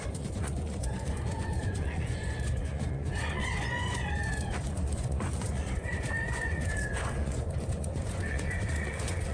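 A rooster crowing faintly, four times about two seconds apart.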